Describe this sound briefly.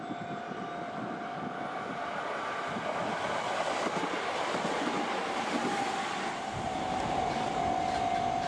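Japanese level-crossing warning bell ringing steadily while Kintetsu electric trains pass.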